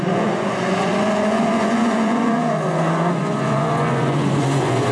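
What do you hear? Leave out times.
A pack of jokkis folk-race cars revving hard as they race together.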